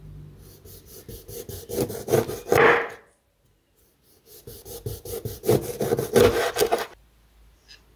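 Kitchen knife slicing a lemon on a wooden chopping board: two runs of quick rasping strokes as the blade saws through, each ending in a louder stroke, about two and a half and six and a half seconds in.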